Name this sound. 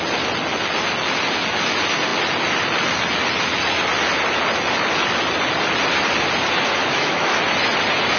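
wind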